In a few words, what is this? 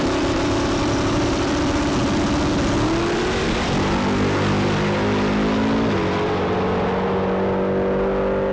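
drag car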